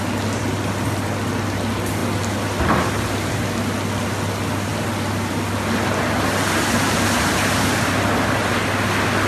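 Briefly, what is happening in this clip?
Automatic rollover car wash running: a loud hiss of spraying water over a steady low machine hum.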